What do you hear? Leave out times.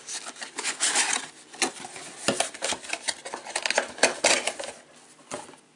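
Sealed foil-wrapped trading-card packs and their cardboard box being handled, the packs set down and squared into a stack on a table.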